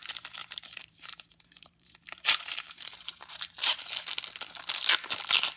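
Foil wrapper of a football trading-card pack being torn open and crinkled by hand, in repeated bursts of tearing and crackling, loudest in the second half.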